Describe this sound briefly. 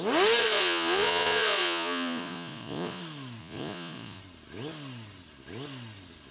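Motorcycle engine revving in repeated throttle blips.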